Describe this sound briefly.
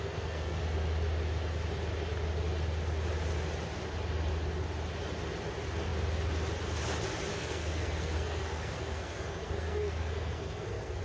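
Steady low drone of a ship's engine under the wash of harbour water and wind.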